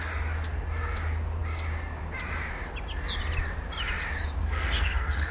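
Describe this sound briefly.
Rooks cawing over and over, harsh calls following one another with short gaps, with fainter higher chirps from smaller birds now and then.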